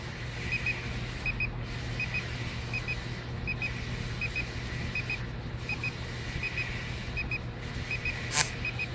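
Vinmetrica SC-300 SO2 analyzer beeping in short double beeps, a pair about every two-thirds of a second, which signals that the titration has reached its endpoint. A steady low hum runs underneath, and there is one sharp click near the end.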